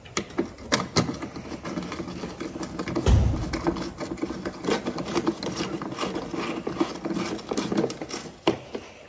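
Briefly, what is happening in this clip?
Hands handling and refitting the plastic scuttle trim and rubber seal around a Mini's battery box.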